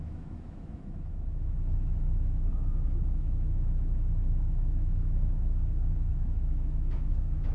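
Sailboat's auxiliary inboard engine running as the boat motors in to the berth, a steady low rumble that grows louder about a second in.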